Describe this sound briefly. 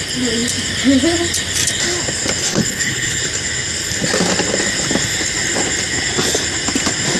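A steady chorus of night insects, crickets, runs under frequent small sharp clicks and crackles as a small knife peels and slices red onions and papery garlic skins are pulled off.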